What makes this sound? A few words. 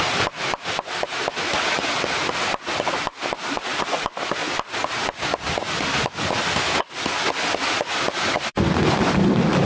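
mortar and pestle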